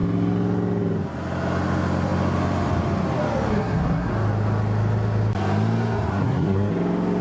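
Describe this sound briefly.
Pickup truck engine revving up and falling back again and again, its tyres spinning in deep mud as the truck works to get through.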